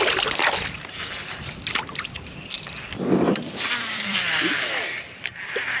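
A small largemouth bass dropped back into the lake, hitting the water with a splash right at the start. After it, quieter water and handling noise with a few sharp clicks, the loudest near the end.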